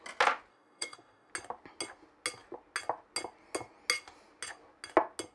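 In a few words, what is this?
potato masher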